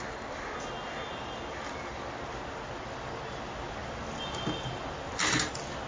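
Steady low background hiss with no distinct source, broken near the end by one brief, sharp noise.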